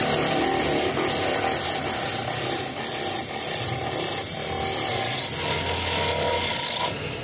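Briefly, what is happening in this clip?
Hand-held chisel shaving a wooden disc that spins on a belt-driven lathe: a steady scraping hiss of wood being cut.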